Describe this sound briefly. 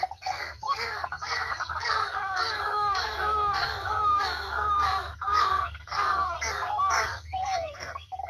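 White-breasted waterhen calling.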